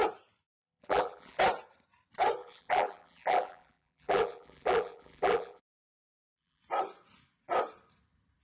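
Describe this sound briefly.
Golden retriever barking, loud short barks in quick runs of two to four, with a few short pauses between runs.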